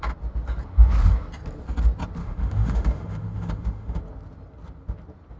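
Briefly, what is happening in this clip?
Irregular taps, clicks and dull low bumps from hands working over an opened iMac's chassis, picking and rubbing old sticky adhesive off by hand.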